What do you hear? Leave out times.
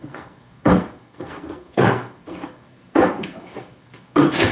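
Footsteps on a curved plywood-and-timber ramp as a person walks up it under his full weight to test its strength.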